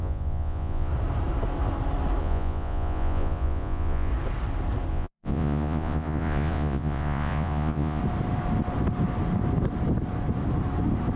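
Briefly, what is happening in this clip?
Steady road and wind noise of a car driving at speed on a highway, with wind rumbling on the microphone and a faint steady tone.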